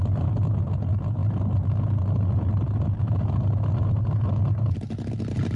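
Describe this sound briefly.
Top Fuel hydro drag boat's supercharged engine idling steadily and loud.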